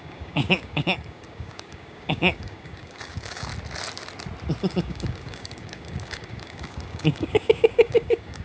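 A baby giggling in a quick run of short, high pulses near the end, after a few short vocal squeals earlier on. A plastic snack packet crinkles as it is squeezed in the baby's hands.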